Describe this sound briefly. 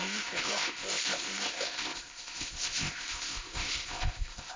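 Several people's footsteps crunching through dry oak leaf litter, with indistinct voices talking over them.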